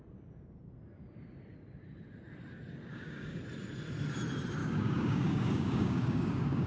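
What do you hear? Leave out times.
Aircraft engine noise.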